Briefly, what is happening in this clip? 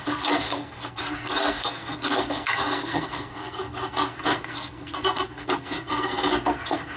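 Hand bench chisel paring wood inside a recessed pocket, a long run of short, irregular scraping and shaving strokes as chips are cut away.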